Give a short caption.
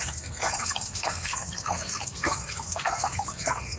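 Water sloshing and trickling as a plastic bucket is dipped and filled in shallow river water.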